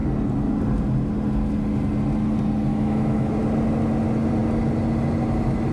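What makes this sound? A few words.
truck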